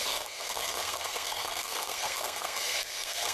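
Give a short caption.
Electric hand mixer running, its beaters churning softened cream cheese in a stainless steel bowl.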